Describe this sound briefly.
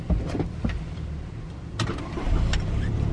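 A car running with a steady low rumble, with a string of sharp clicks and knocks over it.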